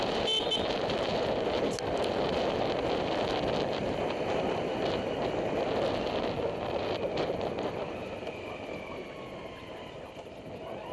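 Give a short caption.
Honda CRF250 dirt bike riding slowly.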